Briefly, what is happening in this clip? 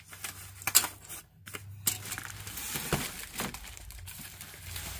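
A stapled, worn cardboard box being cut open with a utility knife and pulled apart by hand: cardboard tearing and scraping with scattered sharp snaps and knocks.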